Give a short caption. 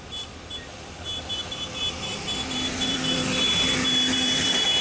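Rail maintenance-of-way machines travelling along the track: their diesel engines running and growing louder as they approach, with a rapid high-pitched beeping from a travel alarm.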